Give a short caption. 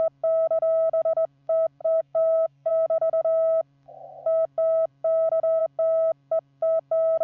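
Morse code from an amateur radio transceiver working CW on the 15-metre band: a single steady-pitched tone keyed on and off in rapid dots and dashes.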